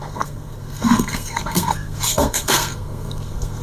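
A ceramic dinner plate being handled on a table: a few scattered sharp clicks and knocks, the two loudest close together about two and a half seconds in, over a low steady hum.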